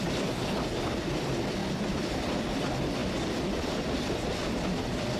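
PeruRail passenger train running along the track, its wheels rumbling steadily on the rails, heard with the camera held outside the carriage window.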